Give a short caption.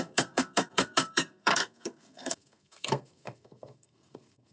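Steel being worked at a bench vise.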